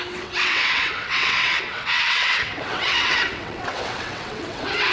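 California sea lion barking: a quick series of about six loud barks, with a pause before the last one near the end.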